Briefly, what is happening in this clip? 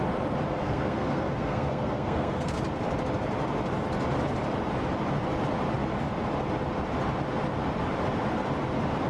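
Steady road and engine noise of a vehicle cruising at motorway speed, a continuous rumble with a low hum and a faint steady whine.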